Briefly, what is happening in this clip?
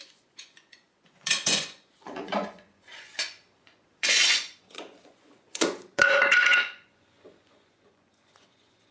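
Metal bar clamps being handled and loosened on a cured epoxy glue-up of a wooden desk case: irregular metal clinks, knocks and scrapes.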